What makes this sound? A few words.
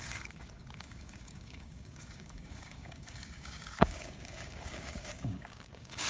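plastic bag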